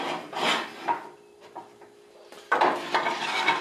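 Metal parts being handled: rubbing and scraping with light clatter, in two spells with a quiet gap between, the second louder.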